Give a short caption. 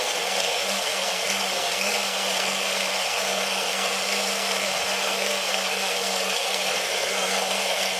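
A single-serve blender's motor running steadily, blending strawberries and ice cream into a milkshake.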